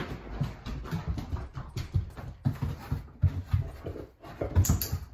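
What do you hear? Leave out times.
A dog moving about on and around a low training platform: its paws and claws pattering and tapping on the floor and platform in irregular steps.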